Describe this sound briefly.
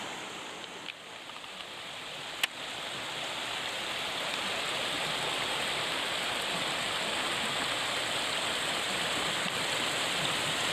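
Rain-swollen brook rushing and splashing down rocky cascades, a steady sound of falling water.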